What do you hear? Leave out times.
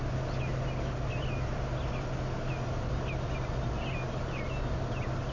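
Birds chirping in short, quick high notes over a steady low hum.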